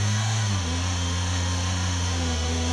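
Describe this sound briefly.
Husqvarna 395XP two-stroke chainsaw with a 4-foot bar, mounted in an Alaskan chainsaw mill, running at full throttle while ripping a log lengthwise into a slab.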